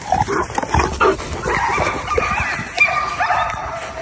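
Cane Corso vocalising during play over a stick: short yips and grunts in the first second or so, then a drawn-out whine lasting about two seconds.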